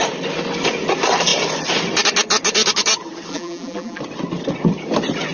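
Thin plastic masking sheet rustling and crinkling as it is pulled off the wall and bunched up, with a quick run of sharp crackles about two seconds in. Quieter rustling follows, with a single tap near the end.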